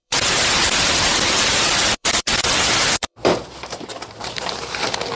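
TV static hiss for a glitch transition effect, cutting out abruptly several times over about three and a half seconds. It ends on a sharp click, followed by a quieter stretch with small ticks.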